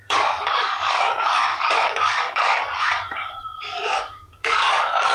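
Spoon scraping and stirring thick tomato gravy against a metal pan, in runs of quick strokes with short pauses.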